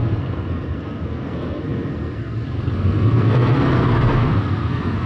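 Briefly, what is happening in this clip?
Toyota FJ Cruiser's V6 engine running at low speed off-road, its low drone swelling and easing.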